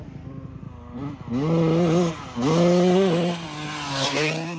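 Dirt bike engine revving in two loud surges of throttle, pitch climbing and falling back after each, as the bike rides through the mud and passes close by. A hiss of spraying mud and water comes from the rear tyre as it goes past near the end.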